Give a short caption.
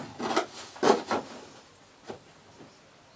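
Irregular knocks and clatter of wooden strips and metal F-clamps being handled on a plywood canoe's gunwale.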